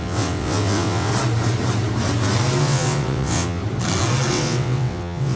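Monster truck engine running loud and revving, a steady deep drone.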